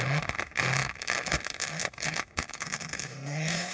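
Rally car engine revving in repeated short rising bursts as the car pulls away slowly on a snow-covered dirt track, with scraping and crackling from the tyres churning the snow.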